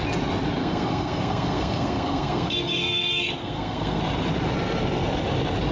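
Hand-held LPG blowtorch flame burning steadily as it chars the top of a kulcha omelette, over butter sizzling on the griddle. A vehicle horn toots for under a second about two and a half seconds in.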